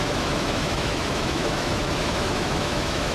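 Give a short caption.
Mountain stream water rushing over small waterfalls and cascades among granite boulders, a loud steady roar of white water.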